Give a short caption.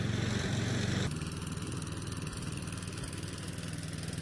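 Two-stage snowblower's small engine running steadily.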